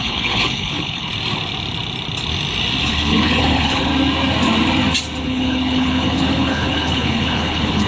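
Crane tow truck's engine running steadily, its low note growing stronger about two and a half seconds in, with one sharp metallic knock about four and a half seconds in.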